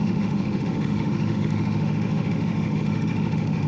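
GM LS V8 engine in a 1955 Chevrolet panel truck, running steadily at low revs while the truck drives under its own power.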